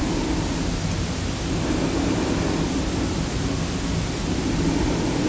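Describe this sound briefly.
Steady low hiss of room tone and background noise, with no distinct event.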